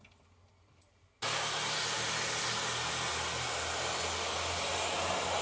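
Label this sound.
hot-air blower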